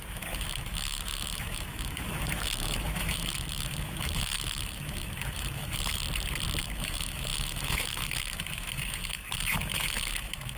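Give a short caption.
Mountain bike ridden over a dirt and gravel singletrack, heard through a bike-mounted action camera: a steady low rumble of vibration and wind on the microphone, with frequent clicks and rattles as the tyre and frame go over gravel and bumps.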